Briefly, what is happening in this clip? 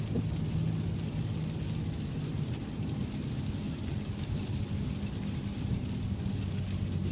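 Car driving on a wet road in rain, heard from inside the cabin: a low engine and tyre hum that swells and eases a little, with the hiss of rain and road spray over it.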